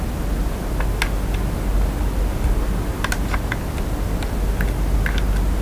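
Small, scattered clicks and ticks of a precision screwdriver working a tiny screw and handling the plastic case of a drone remote controller, a few taps at a time, over a low steady hum.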